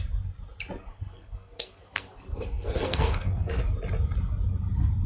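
A few faint, sharp, scattered clicks and a short soft rustle about two and a half seconds in, over a low steady hum.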